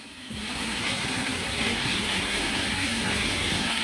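Kawasaki Z900's inline-four engine idling steadily, the sound jumping in loudness about half a second in.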